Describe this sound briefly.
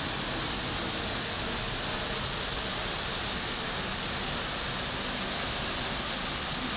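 Thornton Force waterfall pouring close by, heard from behind its falling curtain of water: a loud, steady rush that doesn't change.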